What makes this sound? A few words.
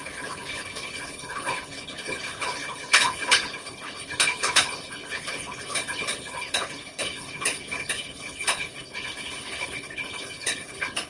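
dishes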